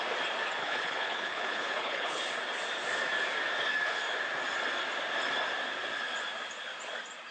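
Long container freight train rolling past: steady rumble of wheels on rail with a high squealing whine held through it, fading toward the end as the train draws away.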